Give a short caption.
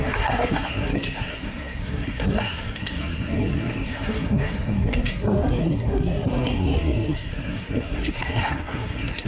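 Mountain bike riding a rough dirt trail.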